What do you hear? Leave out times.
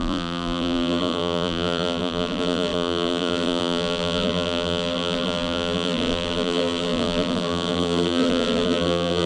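GasGas 300 two-stroke dirt bike engine chugging at low revs in third gear under load on a climb, its pitch wavering with the throttle.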